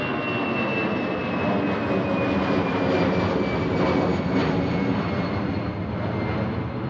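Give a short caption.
Airbus A320-family twin-jet airliner climbing out overhead.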